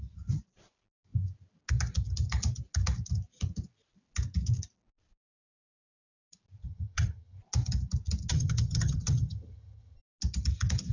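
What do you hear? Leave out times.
Typing on a computer keyboard: quick runs of keystrokes, fairly faint.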